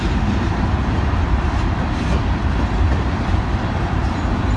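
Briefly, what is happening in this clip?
Freight train of covered hopper cars rolling past: a steady rumble of steel wheels on the rails.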